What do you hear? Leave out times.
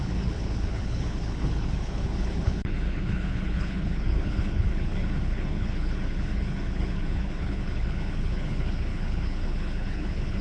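Steady low rumble of a Boeing 737-800 on the apron during pushback by its tug, heard from across the airfield with wind on the microphone.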